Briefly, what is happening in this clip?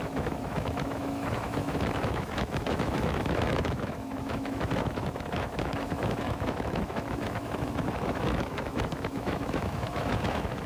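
Lifan Lycan LF250 V-twin motorcycle engine running steadily under load, climbing a grade at about 55–65 mph on taller 42/17 gearing, with heavy wind rush on the microphone.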